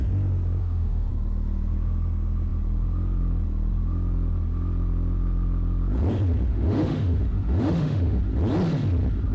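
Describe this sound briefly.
Kawasaki ZZR1400 Performance Sport's inline-four engine, through Akrapovic titanium silencers, starting and idling.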